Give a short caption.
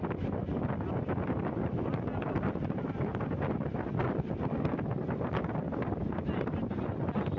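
Wind buffeting the microphone from the side window of a moving vehicle, a loud, steady rush with the vehicle's road and engine noise beneath it.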